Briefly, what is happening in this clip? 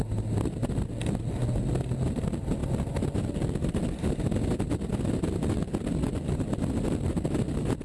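1997 Mazda Miata's 1.8-litre four-cylinder engine running hard at track speed, heard from inside the open cockpit over loud wind and road noise.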